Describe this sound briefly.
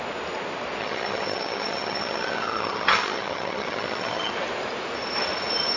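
700 series Shinkansen train rolling slowly into the platform with a steady rushing noise.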